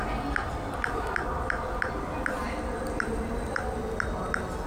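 Key-press clicks from a smartphone's on-screen keyboard as a password is typed: about a dozen short, sharp clicks at an uneven pace, with a short pause about halfway through.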